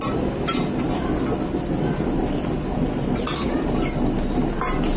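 Thick gourd-and-potato curry sizzling in a metal kadai as hot water is ladled in, with a metal ladle clinking sharply against the pan a few times.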